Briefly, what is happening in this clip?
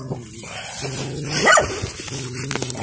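A dog giving short, high barks or yelps.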